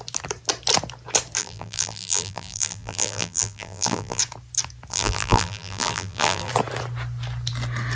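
Close handling noise of a phone against fingers and a plastic toy dinosaur's mouth: irregular rubbing, scraping and small clicks, with a sharper knock about five and a half seconds in. After that a low steady hum is left.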